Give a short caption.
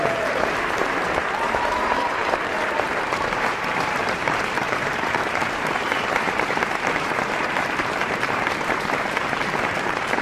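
A large crowd applauding steadily, with dense clapping and scattered shouts and cheers mixed in.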